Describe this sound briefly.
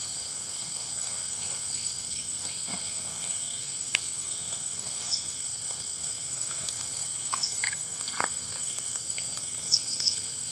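Steady high-pitched insect drone outdoors, with scattered small clicks from handling skewers and lizards.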